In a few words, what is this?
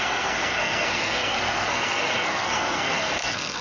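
heat gun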